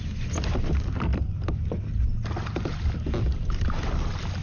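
A baitcasting reel is cranked from a fishing kayak while a hooked bass is played in, giving scattered short clicks and knocks. Under them runs a steady low rumble of water and handling on the hull.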